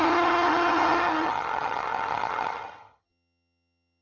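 Train horn sounding a chord of several steady tones for about three seconds. Its lowest notes drop out about halfway through, and the rest fades away.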